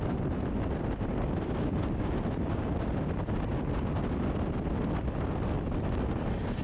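Strong wind rushing over the microphone held outside a fast-moving passenger train, over the train's steady running noise on the track. The sound stays loud and even throughout.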